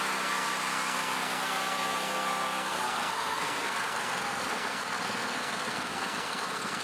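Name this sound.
lawn tractor engine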